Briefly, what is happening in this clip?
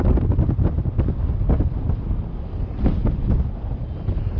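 Airflow buffeting the microphone in flight under a paraglider: a loud, gusty low rumble with irregular flutters.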